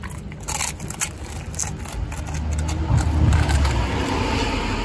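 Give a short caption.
A husky crunching and chewing a wafer ice-cream cone.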